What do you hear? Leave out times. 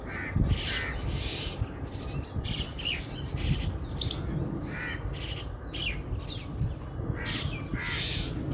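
A flock of mynas calling, a busy mix of short chirps and harsher squawks, overlapping without pause.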